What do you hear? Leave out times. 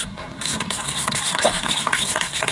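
Metal spoon beating raw eggs with chopped herbs in a stainless steel bowl: continuous scraping and swishing with frequent, irregular clinks of the spoon against the bowl.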